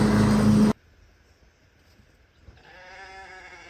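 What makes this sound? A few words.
engine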